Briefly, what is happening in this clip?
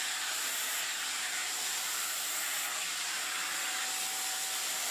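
Karcher WD 3 wet-and-dry vacuum cleaner running steadily, its suction making a constant rushing hiss.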